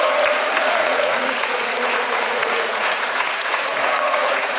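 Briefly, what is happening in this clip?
A large audience applauding steadily, with voices calling out over the clapping.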